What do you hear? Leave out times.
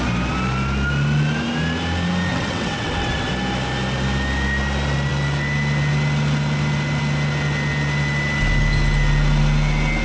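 Turbocharged Mitsubishi 4G63T inline-four running under load on a dyno.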